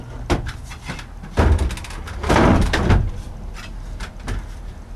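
Slatted wooden bed platform being set down and settled into place: a series of wooden knocks and thumps, the loudest a cluster about two and a half seconds in.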